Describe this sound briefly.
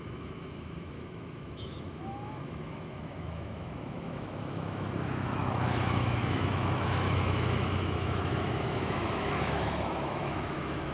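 Small inboard motor pushing a fishermen's bamboo raft, running steadily under way.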